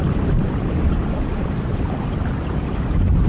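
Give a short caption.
Steady rain noise with a low rumble underneath.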